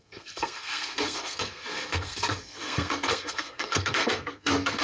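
Clattering and scraping of a metal sheet pan and spatula, a run of irregular sharp clicks and knocks.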